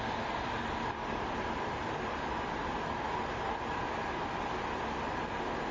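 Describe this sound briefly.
Tokyu 2000 series electric commuter train running at speed through a subway tunnel, heard from inside the carriage: a steady, loud running noise of wheels on rails.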